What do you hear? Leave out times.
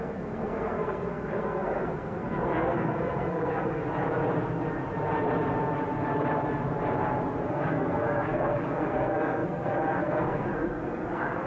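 Twin-engine jet airliner climbing overhead after takeoff: a loud engine rumble with whining tones that sink steadily in pitch as the jet passes.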